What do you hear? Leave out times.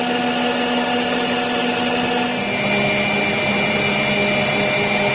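Metalworking machinery running with a steady whine of several held tones.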